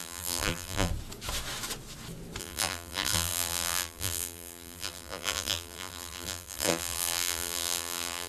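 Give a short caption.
LEGO plates being snapped together and pulled apart by hand.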